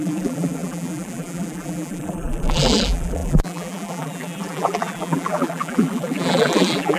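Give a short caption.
Kayak paddle working in the water: the blade splashing and dripping, with several sharp knocks.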